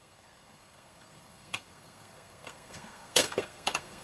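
Small sharp clicks and taps of a miniature metal IF transformer can being handled on the bench: one click nearly two seconds in, then a quick cluster of clicks near the end.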